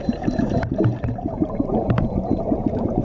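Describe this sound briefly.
Muffled underwater water noise picked up by a submerged camera.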